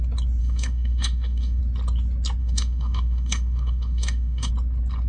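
Close-up chewing of a mouthful of tteokbokki, chewy Korean rice cakes in spicy sauce: a run of small, irregular wet mouth clicks, over a steady low hum.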